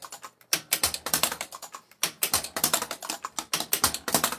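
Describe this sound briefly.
Gottlieb Black Hole pinball machine's solenoids and relays firing over and over in a test run, a fast, uneven clatter of sharp clicks and clacks with a few brief pauses.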